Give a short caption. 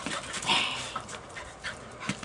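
A Staffordshire bull terrier puppy playing with a ball and panting.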